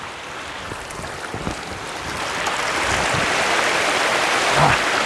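Snowmelt mountain stream rushing over rocks, a steady watery hiss that grows louder about halfway through, with a few soft low thumps near the end.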